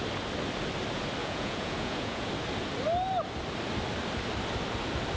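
Waterfall and falling spray rushing steadily, with one short rising-and-falling shout from a person about three seconds in.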